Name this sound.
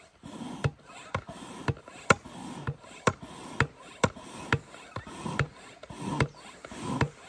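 air pump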